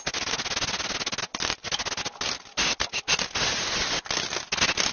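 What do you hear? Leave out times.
Rust-Oleum Rust Reformer aerosol spray can hissing as it sprays paint onto a steel transmission crossmember.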